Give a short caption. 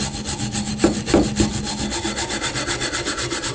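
Hand wire brush scrubbing surface rust off a steel axe head in rapid back-and-forth strokes.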